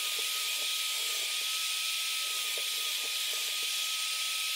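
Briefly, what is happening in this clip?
Benchtop drill press running with a countersink drill bit, boring countersunk screw holes in plywood strips: a steady high motor whine over a hiss.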